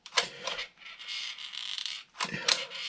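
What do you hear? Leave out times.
Hot glue gun being squeezed again and again, a raspy creak each time the trigger pushes the glue stick through, with sharp clicks in between.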